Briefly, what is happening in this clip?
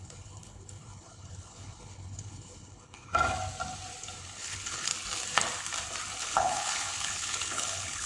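Chopped garlic and brown onion sizzling in hot cooking oil in a stone-coated nonstick pot, stirred with a wooden spatula that scrapes and taps against the pan.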